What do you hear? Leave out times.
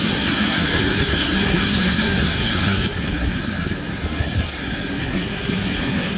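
Container freight train passing close by: a steady rumble and clatter of wagon wheels on the rails.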